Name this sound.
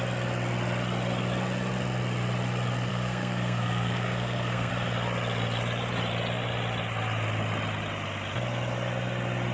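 water pump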